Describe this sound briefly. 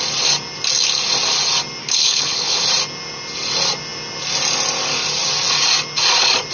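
Wood lathe turning a branch blank while a hand-held gouge cuts into the spinning wood. It makes a hissing scrape that comes and goes in many short strokes with brief pauses between them.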